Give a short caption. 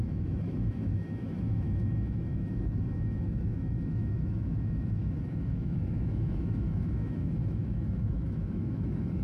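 Jet airliner on its takeoff roll, engines at takeoff thrust, heard from inside the cabin. A loud, steady low rumble with a faint high engine whine above it.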